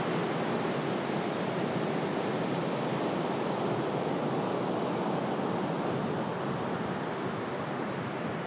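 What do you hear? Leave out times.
Sea surf washing onto a pebble beach, a steady rush of waves with no break.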